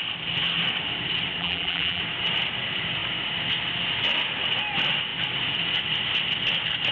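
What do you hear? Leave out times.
Engine noise running steadily, with a high whine that holds one pitch and scattered sharp crackles and clicks throughout.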